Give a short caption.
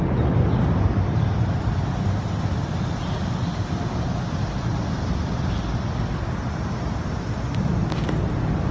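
Steady low rumble of road traffic on the overhead highway, with faint high ticks scattered through.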